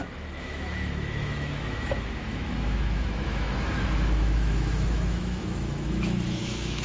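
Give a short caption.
Rice frying in a large steel wok for nasi goreng, a metal spatula stirring and tossing it.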